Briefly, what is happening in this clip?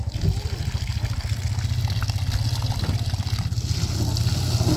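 Water running from a pipe into a plastic jerrycan, trickling and gurgling as the can fills.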